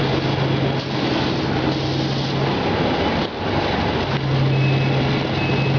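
Running machinery of an automatic bag-packing and palletizing line: loud, steady mechanical noise of conveyors and drives. A low hum drops out about two and a half seconds in and comes back midway. A faint high beep repeats near the end.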